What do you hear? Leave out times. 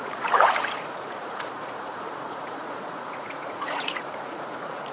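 Small waves lapping and splashing against shoreline rocks.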